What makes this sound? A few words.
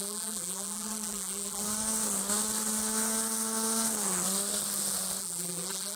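string trimmer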